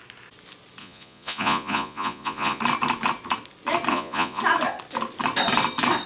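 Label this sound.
spatula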